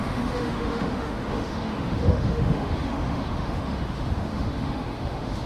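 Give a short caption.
Steady outdoor background noise.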